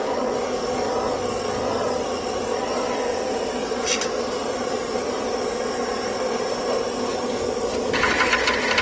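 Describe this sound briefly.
Handheld butane gas-canister blowtorch burning with a steady buzzing hiss as its flame heats car underseal.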